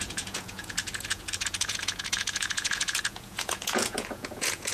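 Small plastic Sweet Pea Unicorno figure being handled and its pea pod worked open: a quick run of light plastic clicks and taps for about three seconds, then a few sharper clicks near the end.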